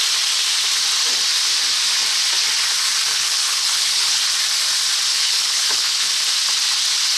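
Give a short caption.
Raw pork rib pieces frying in hot cooking oil in a nonstick wok: a loud, steady sizzle that sets in suddenly as the meat drops into the oil. A spatula stirs the pieces now and then, with a few faint ticks.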